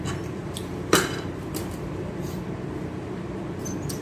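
Light clinks and clicks of a stainless steel plate and utensil being handled, with one sharp clink about a second in, over a steady low hum.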